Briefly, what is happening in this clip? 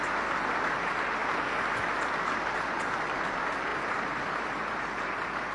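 An audience applauding: a long, steady round of clapping that slowly fades.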